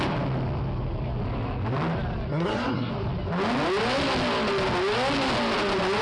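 Ferrari F40's twin-turbo V8 running loud. It idles steadily for about two seconds, then is blipped repeatedly, the revs rising and falling several times in quick succession.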